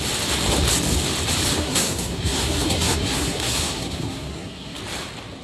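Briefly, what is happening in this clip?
Typhoon wind gusting with heavy rain, the gusts buffeting the microphone.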